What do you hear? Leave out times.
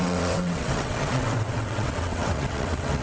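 Race car engine heard from the open cockpit under hard acceleration.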